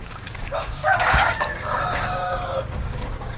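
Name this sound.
rooster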